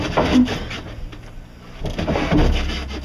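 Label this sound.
wooden crate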